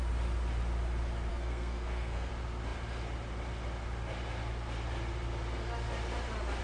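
Running sound of a Hankyu 9000 series electric train with Toshiba IGBT inverter drive: a steady low rumble of the wheels and running gear with faint steady hum tones, easing slightly in level after about a second.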